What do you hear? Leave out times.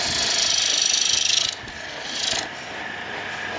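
Chisel cutting a spinning wooden table-leg spindle on a wood lathe.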